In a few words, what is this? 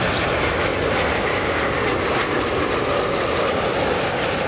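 airplane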